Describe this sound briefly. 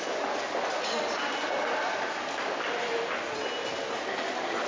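Busy subway station concourse ambience: many footsteps, indistinct commuter voices and the murmur of a large underground hall.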